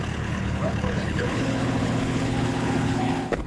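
Small excavator's engine running steadily as it works the arm and bucket, with the engine note stepping up about halfway through as the hydraulics take load. The sound cuts off suddenly just before the end.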